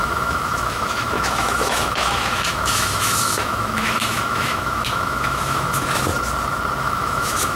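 Paper inner sleeve of a 12-inch vinyl record rustling and scraping as it is handled, with scattered short crinkles and a few light taps, over a steady high-pitched background whine.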